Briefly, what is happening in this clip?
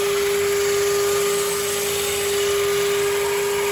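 Electric hand drill running at a steady speed as the drive of a homemade wood lathe, a constant motor hum, with sandpaper rubbing against the spinning wooden stick as it is sanded smooth.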